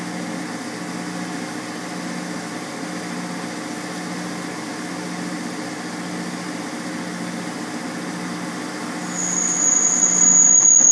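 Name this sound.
truck engine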